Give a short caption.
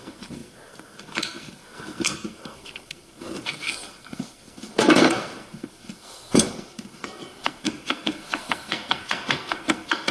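Screwdriver prying at the metal motor housing of a Rockwell 368 circular saw, clicking and scraping against the metal.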